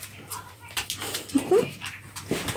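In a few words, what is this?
dog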